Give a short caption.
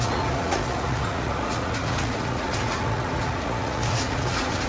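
Restaurant kitchen background: equipment and ventilation giving a steady low hum, with scattered light clicks and clinks from work at the coffee counter.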